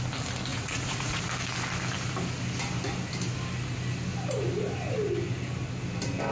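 Coloured papad sticks sizzling as they deep-fry in hot oil in a kadai, stirred with a metal skimmer that clicks against the pan a few times.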